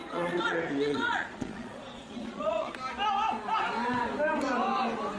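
Indistinct overlapping voices calling and shouting, the chatter of players and onlookers at a football match.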